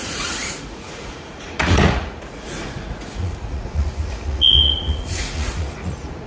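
Footsteps and phone-handling noise while walking across a hardwood floor, with one sharp thud about two seconds in and a brief high squeak a little past the middle.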